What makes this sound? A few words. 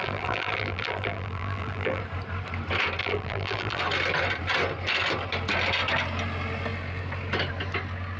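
engine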